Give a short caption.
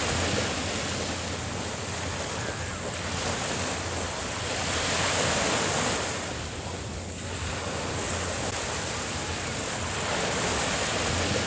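Small Mediterranean waves breaking on a sandy beach and washing up the shore.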